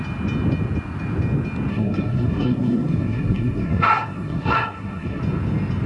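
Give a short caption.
Diesel locomotives leading a freight train run past with a steady engine rumble and rail noise.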